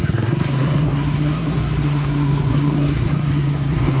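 Motorcycle engine running steadily while riding, a loud, steady low drone.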